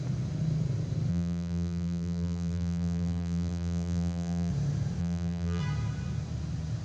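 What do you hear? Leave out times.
A motor engine's steady low drone that slowly fades.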